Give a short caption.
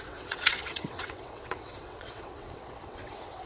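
Mostly quiet, with a few faint scrapes and light knocks from soil mix and a plastic garden sieve being handled in a metal wheelbarrow.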